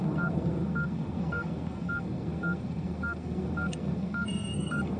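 Patient monitor beeping with each heartbeat: short even beeps of one pitch, about two a second, the sign of a raised pulse. Near the end an infrared forehead thermometer gives one longer, higher beep as it takes a reading.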